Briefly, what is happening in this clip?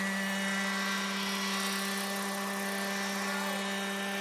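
Scale radio-controlled Robinson R22 model helicopter hovering and flying, its rotor and drivetrain making a loud, steady pitched drone.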